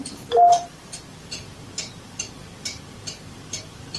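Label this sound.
ticking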